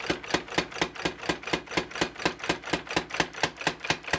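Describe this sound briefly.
Little Giant mechanical power hammer pounding a red-hot 1/2 x 1 inch flat steel bar to draw it out.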